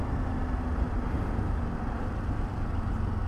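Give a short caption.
Kawasaki Z400 parallel-twin engine running steadily under way, mixed with wind and road noise picked up by a microphone inside the helmet.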